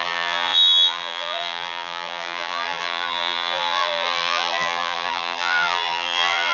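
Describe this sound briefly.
Din of a busy multi-court volleyball hall: many voices chattering and calling out, with sneakers squeaking on the sport-court floor and volleyballs bouncing and being struck.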